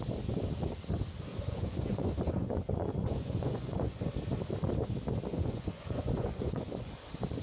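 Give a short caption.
Gravity-feed air spray gun hissing steadily as it sprays paint.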